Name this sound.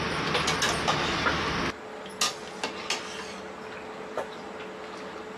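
ladle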